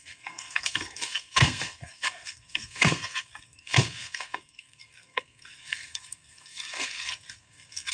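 Long-handled digging spade jabbed into soil and dry bamboo leaves at the base of a bamboo clump, digging out a bamboo shoot. There are three sharp strikes about a second apart in the first half, then scraping and rustling of dry leaves.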